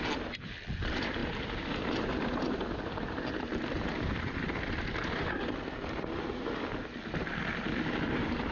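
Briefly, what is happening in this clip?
Specialized Stumpjumper mountain bike riding a dirt jump trail: knobby tyres running over packed dirt, rocks and dry leaves, with wind buffeting the microphone. The noise swells and dips with speed and has occasional sharp knocks from bumps and landings.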